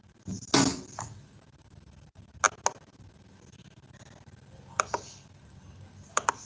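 A short noise about half a second in, then three pairs of sharp clicks, the two clicks in each pair a fifth of a second apart, heard over an open microphone on a video call.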